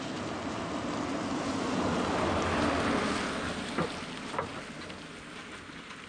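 A car passes close by and drives away, its road and engine noise swelling to a peak and then fading. A little after the loudest point come two sharp clicks about half a second apart.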